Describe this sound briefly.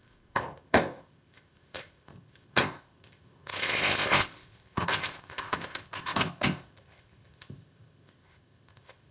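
Tarot cards being shuffled by hand. Scattered sharp taps and snaps of the cards.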